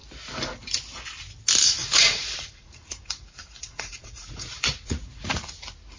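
Rustling and crinkling of a taped plastic photocard sleeve being opened by hand, with the card being slid out. There are two louder scratchy rustles about one and a half seconds in.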